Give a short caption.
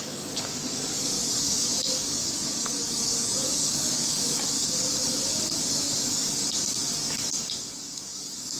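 Chana dal, urad dal and cumin frying in hot oil in a kadai.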